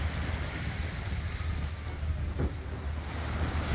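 Steady wind buffeting a phone microphone with a low rumble, over faint seaside ambience at the water's edge.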